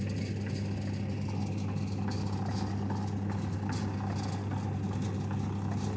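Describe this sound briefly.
An engine running steadily, a low even hum that grows slowly louder.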